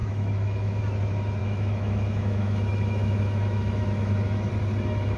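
Diesel engine of a combine harvester running steadily as the machine drives up, with a deep even hum.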